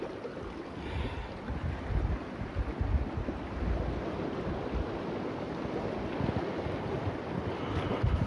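Shallow river water rushing over stones, a steady hiss with wind buffeting the phone's microphone in low rumbles. A few sharp knocks near the end.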